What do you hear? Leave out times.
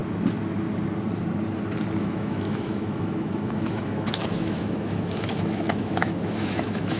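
Steady low machine hum of a supermarket's room tone.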